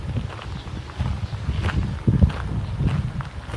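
Footsteps of a person walking at an even pace along a path, each step a soft low thud with some light scuffing.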